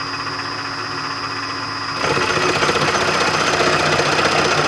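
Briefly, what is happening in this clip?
Milling machine spindle running with an end mill cutting scallops into the rim of a metal handwheel: a steady whine over the cutting noise.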